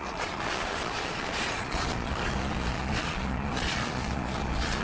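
Pumpkin leaves and vines rustling as a gloved hand moves them aside, with a few soft clicks and scrapes.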